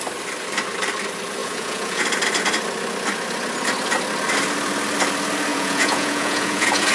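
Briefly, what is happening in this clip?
Engine of a slow-moving work vehicle running steadily.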